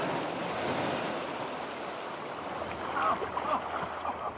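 Sea waves washing and splashing against shoreline rocks, a steady rushing wash. A few short wavering sounds come in about three seconds in.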